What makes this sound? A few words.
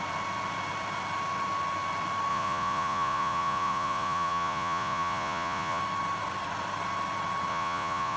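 hair dryer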